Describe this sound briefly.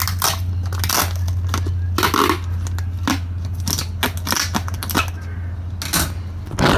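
Close-up handling noise: a string of irregular rubs, knocks and scrapes from a hand working right over the phone's microphone, over a steady low hum.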